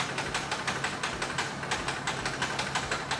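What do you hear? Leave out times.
Piston engine of a Cessna 310 running.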